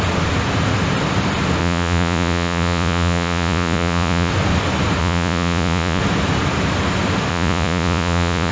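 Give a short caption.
Steady rush of air noise inside an airliner's cockpit in flight: an even hiss over a low rumble, unchanging throughout.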